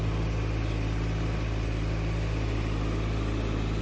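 Tractor engine running steadily, a constant low hum.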